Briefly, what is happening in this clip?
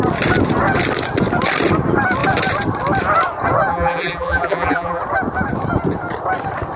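A large flock of geese on open water honking continuously, many calls overlapping into a steady chatter.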